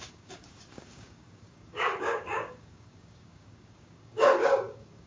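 A dog barking: a quick run of three barks about one and a half seconds in, then two more near the end. Faint rustles of a book page being turned come before them.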